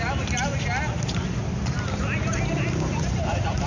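Background voices of people talking and calling out across outdoor courts, over a steady low rumble, with a few sharp taps scattered through.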